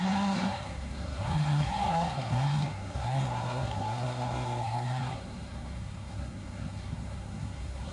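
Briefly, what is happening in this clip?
Two-stroke chainsaw revving in bursts while cutting into the trunk of a dead maple, its pitch dipping and rising under load.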